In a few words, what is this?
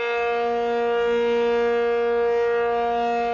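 siren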